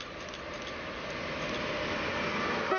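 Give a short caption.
Electric-locomotive-hauled Intercity train passing close by.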